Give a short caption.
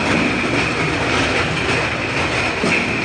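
US-100A automatic bottle unscrambler running: a continuous clatter of plastic bottles knocking against each other and the guides as the belts carry them along, with a steady high whine underneath.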